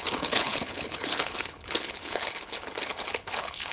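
A white paper bag crinkling and crumpling as it is handled and scrunched up in the hands, with two brief pauses.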